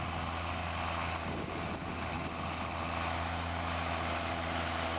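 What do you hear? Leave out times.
John Deere 7810 tractor's six-cylinder diesel engine running steadily under load while pulling a reversible plough.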